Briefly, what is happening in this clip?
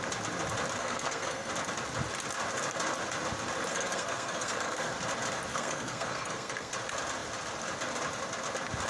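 Heavy downpour, rain pouring steadily during a strong thunderstorm.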